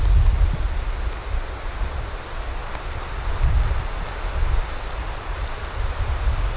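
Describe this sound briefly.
Wind buffeting the microphone: a low, gusting rumble that rises and falls over a steady rustling hiss.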